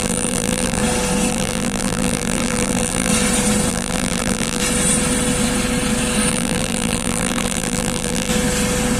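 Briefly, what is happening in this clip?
Eurocopter AS365 Dauphin twin-turbine helicopter running on the ground with its rotor turning. A steady turbine whine with a high whistle over a constant rotor hum, not rising or falling.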